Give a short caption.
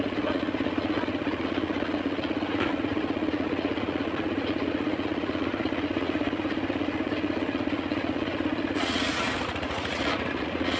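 Homemade engine-driven circular sawmill running with a steady hum.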